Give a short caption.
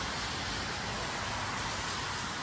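Steady hiss of tyres and road noise from a car driving on a wet road, with a low rumble beneath.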